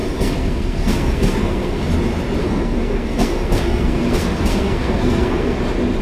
Staničné námestie, Košice-Staré Mesto, Slovakia - Trains at Košice Station
Train to Bratislava headed by diesel locomotive is leaving the station. Electric locomotive idling at the same platform. Short communication of station dispatcher and station announcement.